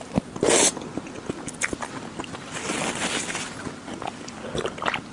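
Close-miked eating sounds of soft, molten chocolate lava cake taken from a spoon: wet chewing and small mouth clicks, with one loud wet mouth sound about half a second in.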